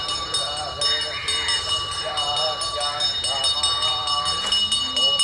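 Group of men chanting Vedic Sanskrit mantras together while walking, over a steady high ringing with a fast, regular ticking.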